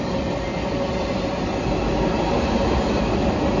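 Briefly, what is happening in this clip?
Freight cars of a passing train, boxcars and empty bulkhead flatcars, rolling by with a steady rumble of wheels on rail and a steady ringing tone over it.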